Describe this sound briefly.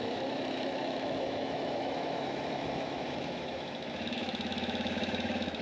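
Italika V200 motorcycle engine running on the road, with a steady rush of wind and road noise.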